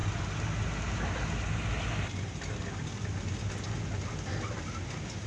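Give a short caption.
Diesel dump truck driving, heard from inside its cab.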